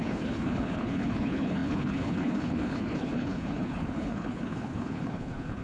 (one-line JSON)
{"title": "neue maastrichter - train, dog", "date": "2011-10-03 01:40:00", "description": "cologne, night, freight train passes, dog mourns", "latitude": "50.94", "longitude": "6.93", "altitude": "56", "timezone": "Europe/Berlin"}